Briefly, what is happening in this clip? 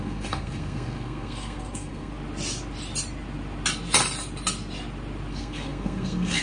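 Cutlery and dishes clinking now and then, as utensils knock against plates during a meal. There are about a dozen short, light clinks.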